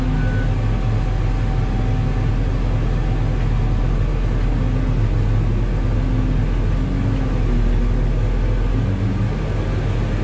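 New Holland RG140B motor grader's diesel engine running steadily.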